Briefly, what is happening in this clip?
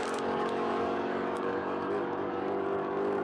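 Engine of an old pickup truck drag racing at full throttle as it runs away down the strip, a loud steady engine note with harsh exhaust noise on top.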